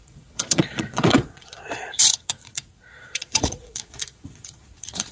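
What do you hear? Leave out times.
A ratchet wrench with a 10 mm socket turns a car's parking brake cable adjuster nut, tightening the cable.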